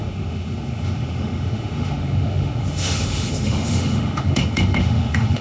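Cumin seeds poured from a bowl into a dry non-stick frying pan: a short rustling hiss, then four or five sharp clinks of the bowl knocking on the pan. A low hum runs underneath and drops away near the end.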